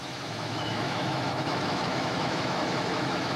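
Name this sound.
truck engine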